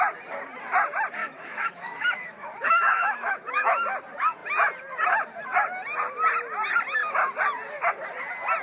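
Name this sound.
dog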